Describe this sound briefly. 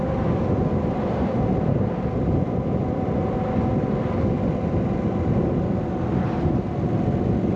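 Honda Africa Twin CRF1000's parallel-twin engine running under way.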